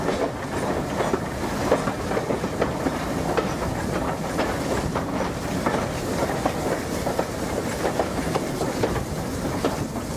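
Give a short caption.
Steam locomotive and tender running on the rails, heard from the footplate: a steady rumble with the clickety-clack of wheels over rail joints as the train drifts down the grade into the station.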